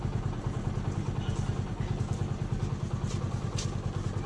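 A small engine running steadily, with a fast, even low throb. A couple of short sharp clicks come about three and four seconds in.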